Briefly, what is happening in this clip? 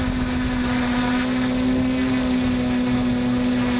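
Multirotor drone's electric motors and propellers whining at a near-steady pitch, heard close up from the drone's own onboard camera.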